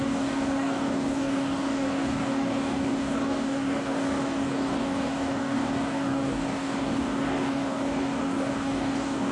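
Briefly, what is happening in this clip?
Steady drone from a parked jet airliner and its ground equipment at the gate.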